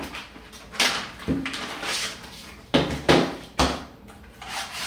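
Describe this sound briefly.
A series of knocks and rustles as plastic .22 rifle magazines, their cardboard box and a plastic bag are handled and set down on a table.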